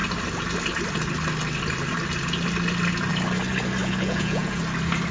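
Water trickling and splashing around a cloth-wrapped PVC pipe elbow in a shallow concrete tank, with a steady low hum underneath.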